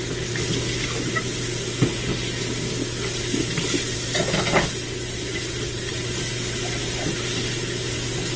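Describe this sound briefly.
Dishes being washed by hand in a kitchen sink: scattered clinks and knocks of plates, a cup and plastic containers.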